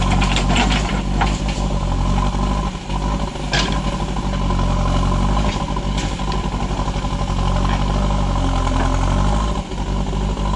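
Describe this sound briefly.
JCB 3DX backhoe loader's diesel engine running under hydraulic load as it digs and loads soil, its engine speed rising and falling now and then. A few sharp knocks stand out over it.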